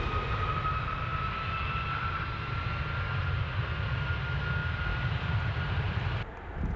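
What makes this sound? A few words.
jet engine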